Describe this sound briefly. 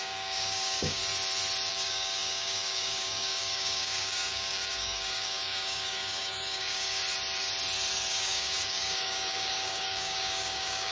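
Small airbrush compressor humming steadily while the airbrush hisses, spraying mica in passes over a bath bomb; the sound dips briefly a few times.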